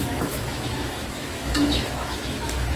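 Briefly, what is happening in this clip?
Spatula stirring and tossing mung bean sprouts, cabbage and carrots in a non-stick wok over a soft sizzle.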